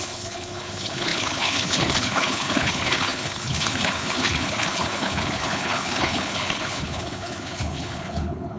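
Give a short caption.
Clams tipped from a plastic box into a plastic colander in a sink.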